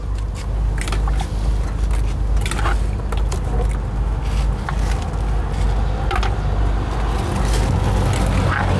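Steady low engine rumble with scattered sharp clicks and knocks over it, the loudest knock about six seconds in.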